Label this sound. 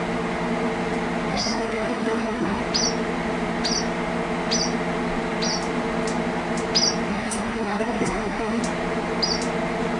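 finch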